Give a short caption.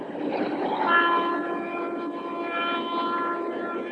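Diesel locomotive running as the train pulls in.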